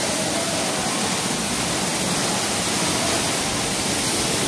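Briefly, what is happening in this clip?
Risense CC-690 tunnel car wash machine running: water spray and spinning brushes scrubbing a car, a steady rushing hiss.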